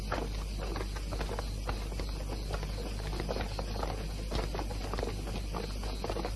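Steady hiss and low mains hum of an old film soundtrack, with scattered faint clicks.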